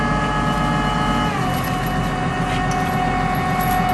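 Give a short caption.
Mobile crane's diesel engine running at raised revs to work the hoist.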